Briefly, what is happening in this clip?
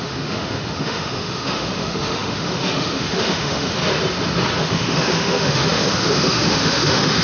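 NSWGR 59 class steam locomotive 5917 approaching and drawing past at close range.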